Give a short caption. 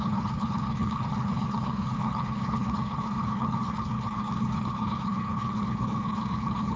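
Twin-turbo Dodge Challenger SRT Demon's V8 engine.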